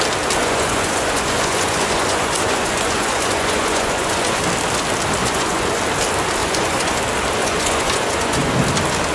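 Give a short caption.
Gentle rain falling steadily, with the fine crackle of a campfire ticking through it.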